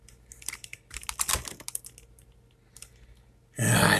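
Handling noise: faint, irregular clicks and taps, then a brief louder rustle just before the end.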